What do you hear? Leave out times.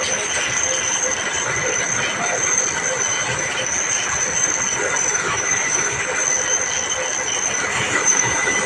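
Steel dagger blank held against a spinning grinding wheel, giving a steady, high-pitched grinding screech as it throws sparks.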